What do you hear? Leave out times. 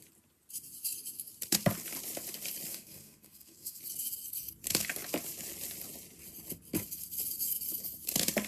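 Crunchy reformed chalk blocks being crushed and crumbled by hand in a bin of loose powder: a run of irregular crackling crunches with soft pattering of falling crumbs.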